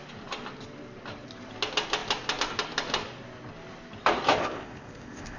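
Coins clicking and clattering in a coin pusher machine: a quick run of sharp metallic clicks about one and a half seconds in, then a louder, denser clatter of coins about four seconds in.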